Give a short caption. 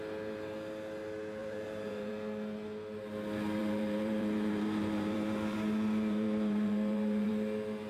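Hoover Purepower bagged upright vacuum cleaner running steadily as it is pushed back and forth over carpet, its motor hum swelling and dipping with the strokes.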